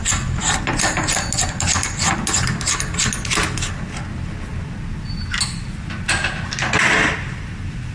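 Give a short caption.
Metal clinks, clicks and knocks of a laser machine's articulated arm being handled and seated onto its aluminium mount, several with a short metallic ring.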